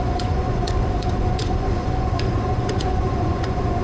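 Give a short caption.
Small precision screwdriver ticking against the screws and plastic midframe of a Microsoft Lumia 950 XL as its screws are undone.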